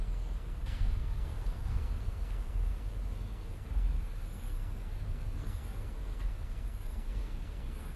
cologne, mittelstrasse, morgens
soundmap: köln/ nrw
verkehr, lieferfahrzeuge, schritte auf kopfsteinpflaster, aufschliessen von geschäften
project: social ambiences/ listen to the people - in & outdoor nearfield recordings